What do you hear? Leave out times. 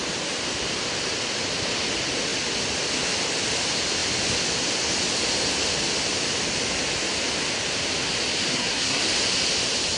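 Ocean surf breaking on a sandy beach, a steady rushing wash of water.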